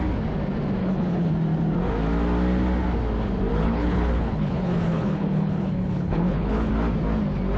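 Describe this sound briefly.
Side-by-side UTV engine running under load, heard from the cab, its pitch rising and falling over and over as the throttle is opened and eased off along the trail.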